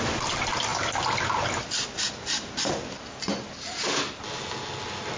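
Chili oil sauce stirred with a skewer, with small liquid bubbling and sloshing sounds. Then a kitchen knife chops broccoli on a cutting board: a quick run of sharp chops, the loudest about three and three and a half seconds in.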